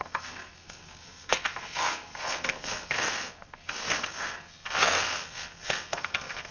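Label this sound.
inspection camera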